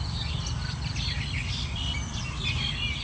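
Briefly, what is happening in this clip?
Outdoor ambience of many small birds chirping and twittering, over a steady high-pitched whine and a low rumble.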